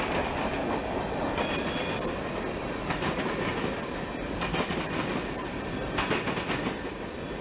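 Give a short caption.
Freight train cars rolling past close by.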